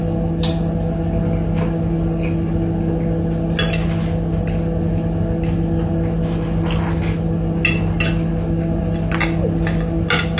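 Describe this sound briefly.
Metal fork clinking and scraping against a ceramic dinner plate.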